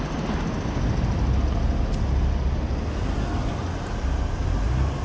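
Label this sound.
vehicle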